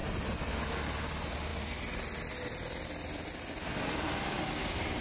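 Diesel engines of loaded sugarcane trucks pulling up a steep bend and passing close by, a steady heavy engine rumble with road noise that shifts slightly about four seconds in as one truck goes right past.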